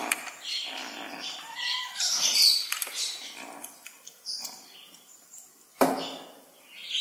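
Sunda leopard cat kitten chewing and tearing at raw fish: irregular chewing sounds, busier in the first half, with one sharp knock about six seconds in.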